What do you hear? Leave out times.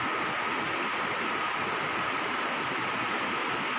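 Piduan Falls and the white-water rapids below it, rushing steadily without a break.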